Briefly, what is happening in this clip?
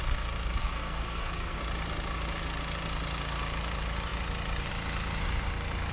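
Outdoor street ambience.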